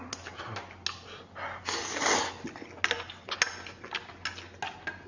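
Wooden chopsticks clicking and scraping against a stainless-steel bowl while noodles are eaten, with a longer slurping noise about one and a half seconds in.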